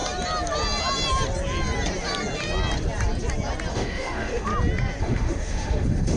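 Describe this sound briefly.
Overlapping voices of spectators talking at a track meet, not picked out as clear words, over a steady low rumble.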